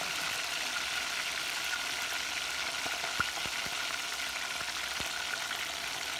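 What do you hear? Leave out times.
Whole seasoned tilapia frying in a pan of hot oil.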